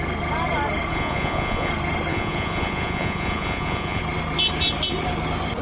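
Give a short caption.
A steady engine hum with voices in the background.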